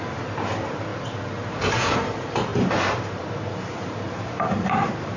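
Kitchen oven door being shut with a thud about one and a half seconds in, with a few lighter knocks after. Near the end, two sharp, briefly ringing clinks of a metal utensil against a baking dish.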